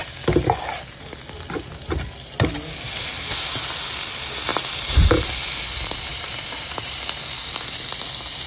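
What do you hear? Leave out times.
Shrimp sizzling as they fry in a pan, stirred with a utensil that knocks and scrapes against the pan many times.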